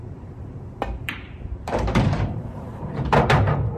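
A pool shot on a bar table: a sharp click of the cue tip on the cue ball about a second in, a second click just after as the cue ball strikes the object ball, then heavier thuds and more clacks of balls hitting the cushions and pocket.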